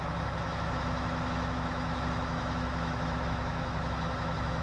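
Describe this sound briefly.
Mack 350 diesel engine of a 1983 Mack RD686S dump truck running steadily while its three-stage hoist raises the dump bed.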